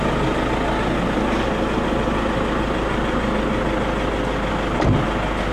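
Steady rumble of a car driving, heard from inside. A single sharp thump comes about four and a half seconds in.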